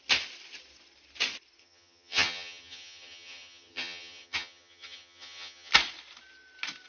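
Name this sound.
machete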